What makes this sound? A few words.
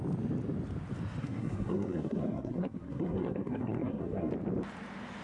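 car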